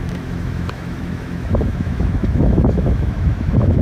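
A vehicle engine runs with a low, steady hum. From about one and a half seconds in, wind buffets the microphone in irregular gusts that grow louder toward the end.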